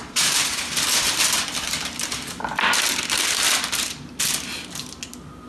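A sheet of parchment paper rustling and crinkling in bursts as it is handled and spread out, with one sharper crackle about two and a half seconds in. A low thump right at the start.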